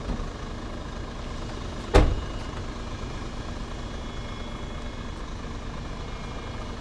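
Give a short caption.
Diesel engine of a Hino 500 truck idling.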